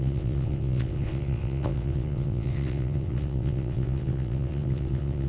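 White Crayola oil pastel rubbing on paper as it is worked over a colour to blend a tint, faint, over a steady low hum.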